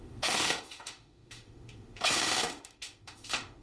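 Custom-built airsoft M4 firing rapid bursts at point-blank range into mesh goggles on a foam mannequin head, the BBs rattling against the mesh. Two short bursts, with a third starting at the very end.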